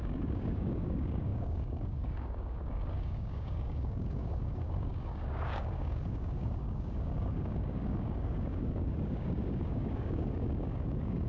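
Car driving over a broken road: a steady low rumble of engine, tyres and wind, with a brief hiss about five and a half seconds in.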